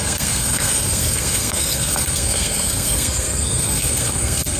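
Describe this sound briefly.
Sharp clicks of hand pruning shears snipping long-bean stems.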